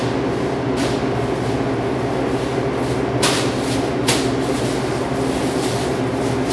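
Steady low room hum with a few scattered sharp knocks; the two loudest come about three and a half and four and a half seconds in.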